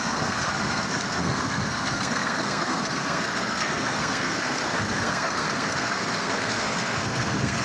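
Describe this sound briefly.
Vardhman thresher machine running steadily while green plants are fed through it: a dense, continuous clatter of stalks and leaves being threshed.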